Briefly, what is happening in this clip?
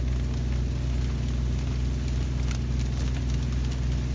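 Kubota tractor and DR Power mower engine running steadily while mowing through tall grass and reeds. Scattered crackles of stalks snapping and brushing against the machine run over the even engine hum.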